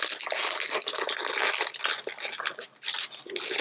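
Plastic shrink-wrap being torn and crinkled by hand off a Blu-ray case, a dense crackle that thins to a few faint crinkles near the end.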